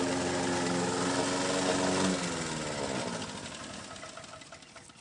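Walk-behind lawn mower's small engine running steadily, then shut off a little over two seconds in: its pitch falls as it winds down and fades away.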